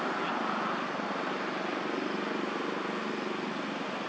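Steady ambient background noise: an even hiss and hum with no distinct events.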